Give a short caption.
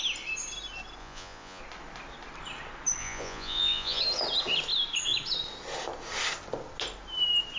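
Small birds chirping in short repeated phrases, over kitchen handling sounds.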